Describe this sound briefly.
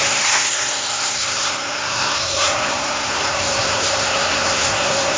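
Vacuum cleaner running: a steady motor whine under rushing suction air.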